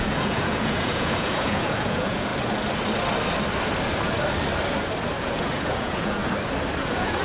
Derb Zaari, Marrakech, Marokko - Cafe de France
Recorded from the terrace of the Cafe de France, high above the Jemaa el Fna, the sounds of the square are almost pleasantly relaxing.
Recorded with Sony PCM-D100 with built-in microphones
Marrakech, Morocco, 27 November 2018, ~12:00